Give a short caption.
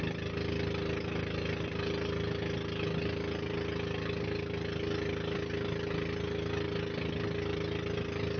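Outrigger fishing boat's engine running steadily under way.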